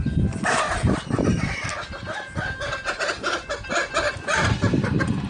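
Chickens clucking and a rooster crowing, starting about half a second in, over low knocks of handling.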